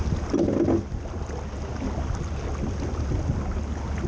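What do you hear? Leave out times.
Wind and water noise on a boat.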